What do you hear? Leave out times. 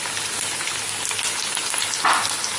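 Bread-wrapped chicken and cheese rolls deep-frying in hot oil: a steady sizzle with scattered crackling pops.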